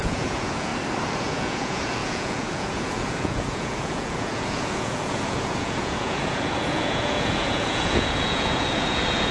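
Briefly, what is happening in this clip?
Jet engine noise from a Boeing 777-300ER's GE90 turbofans as it lands and rolls down the runway: a steady rumbling roar.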